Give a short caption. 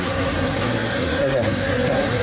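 Steady mechanical hum with faint constant tones inside a car.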